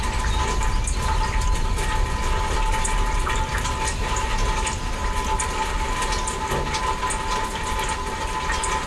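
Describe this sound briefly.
Steady rain falling in a summer thunderstorm, with scattered drips landing sharply close by.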